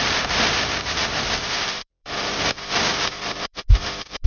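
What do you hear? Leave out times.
F-35 Lightning II's Pratt & Whitney F135 jet engine running on the runway.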